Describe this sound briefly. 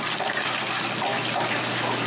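Floured monkfish pieces deep-frying in a fryer of hot oil: a steady sizzle full of small crackles and sharp pops.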